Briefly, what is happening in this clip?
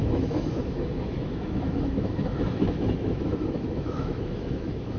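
CSX mixed freight train's cars, including tank cars, rolling past a grade crossing: a steady rumble of wheels on rail with clickety-clack, heard from inside a car.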